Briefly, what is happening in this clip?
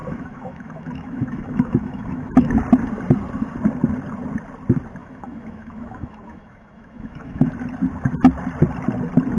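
Underwater sound picked up through a camera housing: a steady low hum with irregular gurgling bursts of bubbles.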